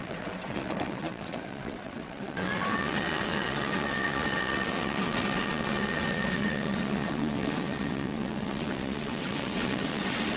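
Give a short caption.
Tractor engine running steadily as it tows the boat on its trailer across the sand, its note slowly dropping in pitch.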